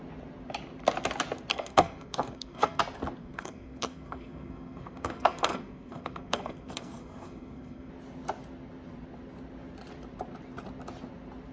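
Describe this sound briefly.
Scissors cutting and crinkling a hard plastic blister pack and its cardboard backing card.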